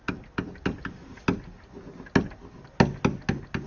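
Stylus tip tapping and clicking on a pen tablet while handwriting: a string of sharp, irregular taps, a few per second, with the letter strokes.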